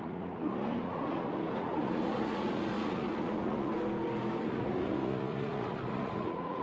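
Several Stadium Super Trucks racing past, their engines running hard, with pitches rising and falling as the trucks accelerate and go by.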